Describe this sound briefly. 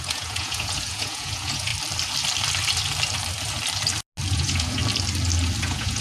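Coated chicken pieces deep-frying in hot oil in a pan.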